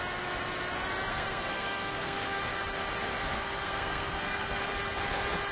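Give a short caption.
Tek Sumo flying wing's electric motor and propeller in flight, heard from the onboard camera.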